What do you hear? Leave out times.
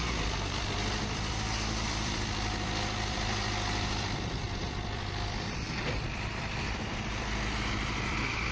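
Mahindra Arjun Novo 605 DI 4WD tractor's four-cylinder diesel engine running under load as it drags a loaded trolley through deep mud.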